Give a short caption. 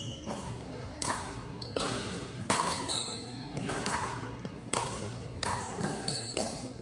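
Pickleball paddles striking a hollow plastic ball during a doubles rally: a string of sharp pops that ring in a large gym, with short high squeaks of sneakers on the hardwood floor.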